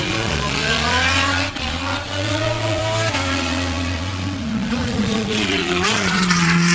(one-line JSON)
{"title": "Donington Park Circuit, Derby, United Kingdom - British Motorcycle Grand Prix 2003 ... moto grandprix ...", "date": "2003-07-11 10:20:00", "description": "British Motorcycle Grand Prix 2003 ... Practice part two ... 990s and two strokes ... one point stereo mic to minidisk ...", "latitude": "52.83", "longitude": "-1.38", "altitude": "94", "timezone": "Europe/London"}